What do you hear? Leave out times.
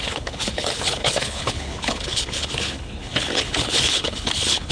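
Paper rustling and crinkling in irregular bursts with sharp crackles, as a case-file sheet and an envelope are handled.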